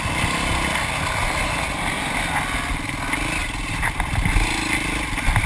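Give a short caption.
Off-road dirt bike engine running hard under load on a rough trail, its pitch rising and falling with the throttle, with frequent knocks and clatter as the bike hits bumps.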